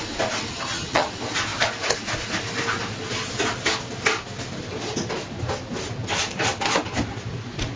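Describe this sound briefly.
Kitchen work clatter: frequent knocks and clinks of metal trays and utensils against a stainless-steel worktable, over a steady low hum.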